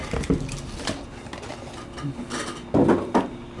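Light handling noises of cardboard card boxes on a table: a small knock about half a second in and a short, louder rustle about three seconds in.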